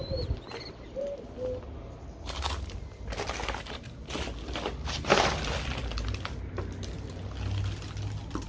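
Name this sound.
footsteps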